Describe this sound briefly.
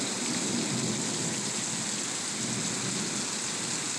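Heavy rain pouring steadily during a thunderstorm.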